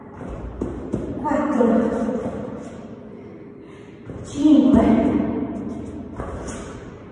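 A woman's voice speaking briefly twice, echoing in a large hall, with a couple of soft thumps about half a second in.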